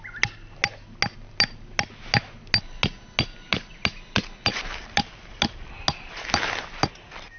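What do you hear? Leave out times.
Hammer striking a tent peg to drive it into the ground.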